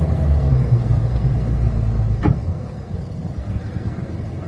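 Twin Yamaha outboard engines running at low revs, working to hold the boat in position on an automatic station-keeping mode, with a single sharp clunk about two seconds in.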